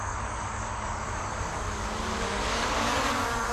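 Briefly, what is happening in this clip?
Skydio 2 quadcopter's propellers buzzing as it flies a repeating cable-cam loop, over a steady low rumble. The buzz swells and bends in pitch each time the drone sweeps close and back out.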